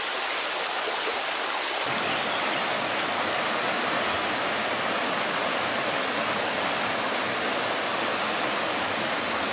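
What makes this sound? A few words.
running water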